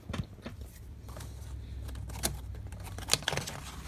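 Glossy paper pages of an instruction booklet being turned and handled: a series of short sharp crinkles and rustles, the loudest a little past the middle.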